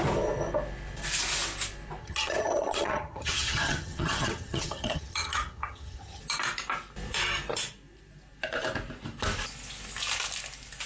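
Metal spoon clinking and scraping against jars and bowls as jam and then olives are spooned out, an irregular run of clinks and taps with a brief lull partway through.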